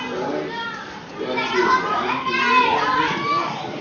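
Several children's high-pitched voices talking and calling out at once, loudest in the middle.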